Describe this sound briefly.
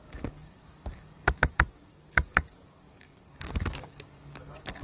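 Great tit pecking at a bird feeder: irregular sharp taps of its beak, some in quick runs of two or three, over a faint low hum.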